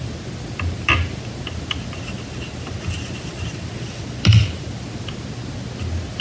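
A paintbrush knocking against a plastic watercolour palette and water cup while picking up green paint. There are three sharp clicks: two about a second apart, then a third about three seconds later.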